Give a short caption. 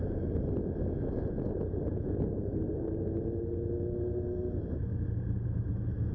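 Motorcycle engine running, heard through a helmet camera as a steady low rumble.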